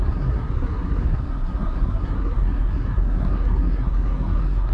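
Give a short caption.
Mercedes 190D's 2.5-litre OM602 five-cylinder turbodiesel running steadily while driving at an even speed, heard from inside the cabin together with the low rumble of tyres on the road.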